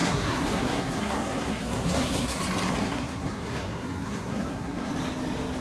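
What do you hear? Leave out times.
Bolt powered roller coaster's electric ride vehicle running along the track.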